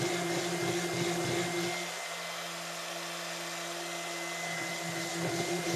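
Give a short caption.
Waring stick blender running in soap batter, blending green colorant into it, its motor pitch holding steady.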